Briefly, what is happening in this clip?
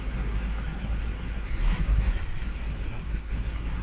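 Inside a moving bus: the steady low rumble of the engine and road, with scattered rattles and clicks.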